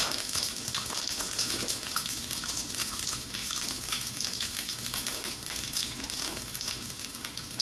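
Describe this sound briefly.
Kimchi dumplings frying in oil in a frying pan, a steady crackling sizzle, with a few sharper clicks and a faint low hum underneath.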